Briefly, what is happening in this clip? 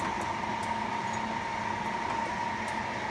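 Fimer RT12 monobloc wine-bottle filler and corker running steadily: an even machine hum with a steady high tone, with occasional sharp clicks and clinks as the glass bottles move through the carousel.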